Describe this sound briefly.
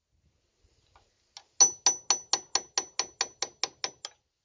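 Claw hammer tapping rapidly on steel at the gland nut of a hydraulic backhoe boom cylinder held in a vise, working the nut loose to take the cylinder apart.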